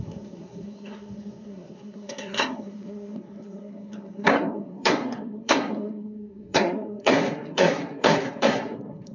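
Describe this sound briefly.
Hammer striking steel on a tractor loader bucket.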